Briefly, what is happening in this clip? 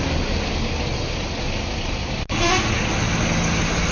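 Busy road traffic with buses and other vehicles passing, engines running and tyres hissing, with a few short horn toots.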